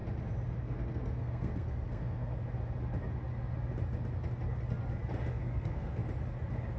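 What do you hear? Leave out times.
Electric commuter train running along the track, heard from inside the car: a steady low hum under a constant rumble of running noise, with faint wheel clicks over the rails.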